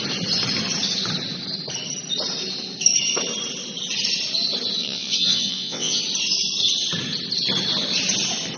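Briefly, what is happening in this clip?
Basketball shoes squeaking on a gym floor during play: many short, high squeaks, with a few sharp knocks.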